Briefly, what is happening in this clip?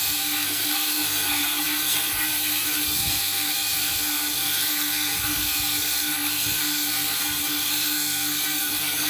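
Bead-making machine's spindle motor running steadily while a sapphire bead is ground against its spinning tool, giving a steady high grinding hiss over the motor's hum.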